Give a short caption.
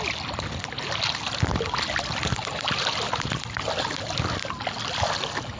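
Shallow seawater sloshing and trickling around wading legs, with many short sharp splashes and ticks scattered through it.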